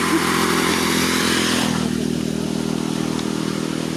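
A road vehicle's engine running steadily, with a louder rush of passing traffic that fades away about two seconds in.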